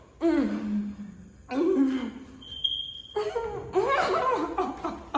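Women's voices making drawn-out, wordless exclamations and laughing, then overlapping chatter in the second half, with a brief high thin tone near the middle.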